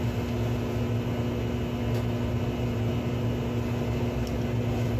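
American Flyer 287 steam locomotive's AC motor running steadily on a rolling-road roller stand, a constant electric hum and whir, with a few faint ticks. The engine is running fine.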